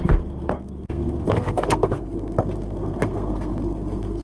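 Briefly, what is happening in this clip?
Scattered footsteps, knocks and clinks of household movement, broken into short pieces.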